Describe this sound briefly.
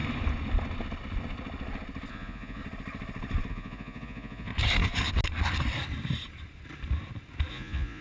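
Dirt bike engine revving up and down as it rides over a rough dirt and gravel trail, with clattering and scraping from the bike over the ground.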